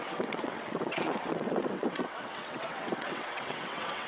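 Voices of people talking on a busy pedestrian street, with footsteps on paving and light wind on the microphone.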